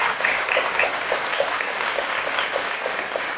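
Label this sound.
audience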